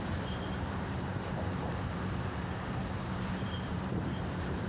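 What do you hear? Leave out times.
Coach bus engine running steadily at cruising speed, with tyre and road noise, heard from the front of the cabin.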